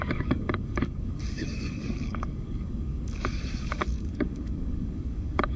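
Spinning reel working under the load of a hooked fish: sharp clicks, and two short spells of whirring about a second long, over a steady low rumble of handling and wind noise on the microphone.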